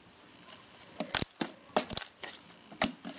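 Hands squishing and stretching fluffy slime made with shaving cream and foaming hand soap, giving an irregular run of sharp sticky pops and crackles that starts about half a second in.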